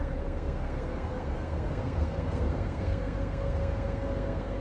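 Interior of a Scania N230UD double-decker bus on the move, heard from a passenger seat: a steady low drone of the engine and running gear with a thin steady whine above it.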